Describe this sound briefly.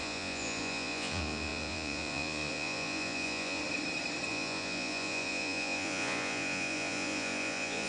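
Heavy-duty lathe turning a large steel rotor shaft, the cutting tool taking a cut with a steady high-pitched whine over the machine's running hum.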